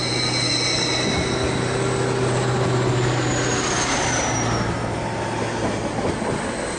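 Transport for Wales Stadler FLIRT multiple unit passing close by along the platform: a steady low hum under high whines, one of which falls in pitch as the train goes by. Loudest about two and a half to three and a half seconds in.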